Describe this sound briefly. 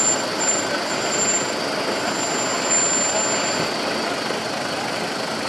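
Helicopter engine running steadily on the ground, a constant mechanical noise with no change in pitch.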